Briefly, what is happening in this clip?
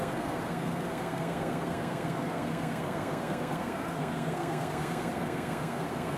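Steady room tone: a continuous mechanical hum holding the same pitch, over a hiss, with a few faint ticks.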